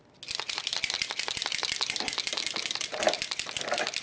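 Silver leafing paint pen shaken hard, starting about half a second in, with a fast, steady clicking rattle, to get the ink into its dry tip.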